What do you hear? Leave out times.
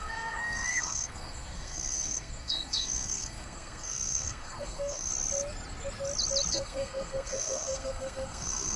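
Outdoor wildlife soundscape.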